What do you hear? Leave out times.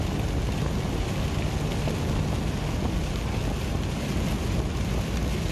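Steady low drone inside a truck cab at highway speed in heavy rain, with tyres hissing on the wet road.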